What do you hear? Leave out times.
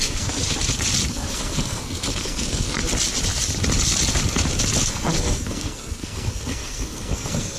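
Wind rushing over the camera microphone as a mountain bike rolls fast down a muddy trail, with tyre and bike rattle and a few sharp knocks from bumps.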